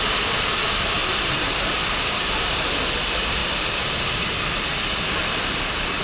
dresden, main station, main hall
announcements, steps and rolling suitcases in dresden main station
while trains drive in and out
soundmap d: social ambiences/ listen to the people - in & outdoor nearfield recordings
15 June 2009, ~10:00